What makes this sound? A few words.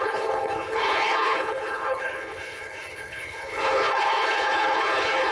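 train horn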